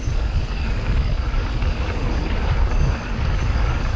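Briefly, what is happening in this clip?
Mountain bike riding a dirt singletrack trail: a steady rumble of wind and tyres at the camera microphone.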